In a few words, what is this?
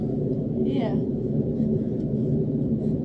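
baby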